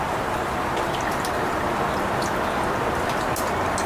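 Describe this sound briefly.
Steady rain with individual drops ticking irregularly and sharply on nearby surfaces.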